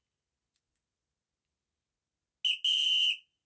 Metal whistle in different durations for your project. Blown with high power and a tongued attack. I could not find the sound I wanted that I had in mind, and was tired of all the wimpy whistle sounds so I made my own with the whistle I keep on my car keys.
Recorded in stereo with a Zoom H5 and no processing.
umpire, coach, football, soccer, sport, referee, whistle